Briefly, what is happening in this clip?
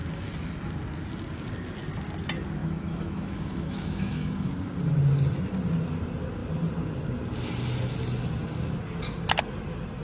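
Steady sizzling hiss of food cooking.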